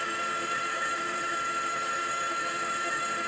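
Baileigh DP-1500VS 20-inch variable-speed drill press running steadily with its automatic power downfeed engaged: a steady whine of several tones at once, the clearest a high one.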